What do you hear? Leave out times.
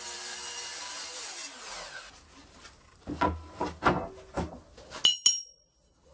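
A handheld circular saw cutting through chipboard.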